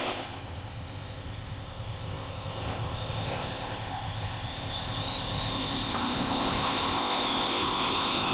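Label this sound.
quadcopter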